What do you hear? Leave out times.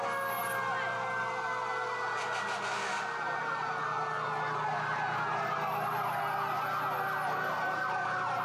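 Several fire truck sirens sounding at once over a truck engine.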